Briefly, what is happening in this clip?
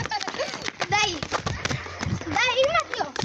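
Children's high, wavering shrieks and cries among running footsteps, with frequent short knocks from handling the phone.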